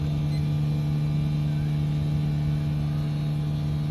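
LG mini-split heat pump outdoor unit running while heating the water tank: a steady low hum with a few fainter, higher steady tones over an even background whoosh.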